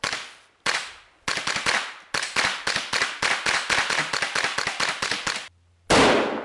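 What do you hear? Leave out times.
Suppressed .22 Ruger 10/22 rifle fired semi-automatically: two single shots.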